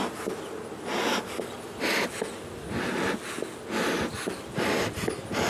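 Beekeeper's bellows smoker being pumped, puffing smoke over the hive frames: about seven short hissing puffs, roughly one a second, with a brief sharp clack from the bellows between them.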